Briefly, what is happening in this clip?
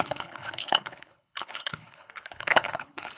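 Makeup products and their packaging being handled and shuffled: small plastic and glass items clicking and knocking together and packaging crinkling, in irregular bursts.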